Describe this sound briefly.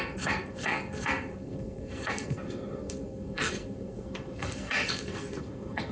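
Kitchen knife chopping garlic cloves on a wooden cutting board.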